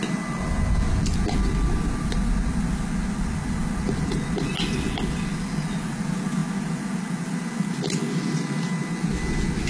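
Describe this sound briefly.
Steady low room hum with a faint high whine, broken by scattered light clicks and knocks from handling at the bench.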